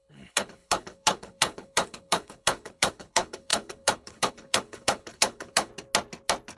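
Fast, steady run of hammer blows, about five a second, on the steel steering knuckle of a 1984 VW Rabbit, hitting it to shock the tie rod end's tapered stud loose. The joint has not let go yet.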